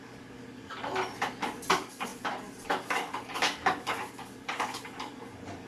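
Irregular clacking and knocking of toys against a baby walker's plastic tray as the baby plays with them, starting about half a second in and stopping near the end, over a steady low hum.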